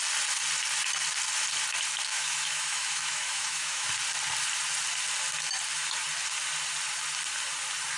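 Chopped onions sizzling in hot oil in a nonstick pan as they are stirred with a spatula. The sizzle is loudest at first and slowly eases, with a few sharp ticks scattered through it.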